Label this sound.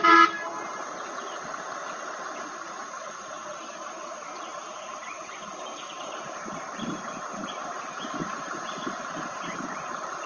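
vehicle horn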